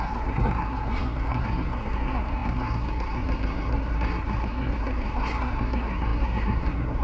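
Step-van bread truck driving slowly along a dirt track, heard from inside the cab: a steady drone of the running engine and cab, with a single knock about half a second in.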